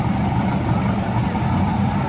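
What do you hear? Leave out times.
Drag-car engines idling steadily, a 1969 Chevrolet Chevelle's among them, with no revving.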